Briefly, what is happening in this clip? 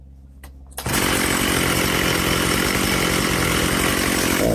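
Makita DCS6421 64 cc two-stroke chainsaw idling quietly.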